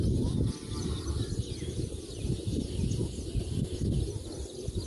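Outdoor ambience: uneven low rumbling on the microphone, with faint bird chirps and a steady high hiss.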